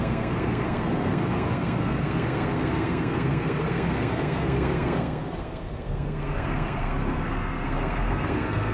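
Stewart & Stevenson M1078 LMTV military truck's Caterpillar 3116 turbo-diesel running steadily while driving, heard from inside the cab as a dense drone of engine and drivetrain. About five seconds in, the sound drops for about a second and then picks up again.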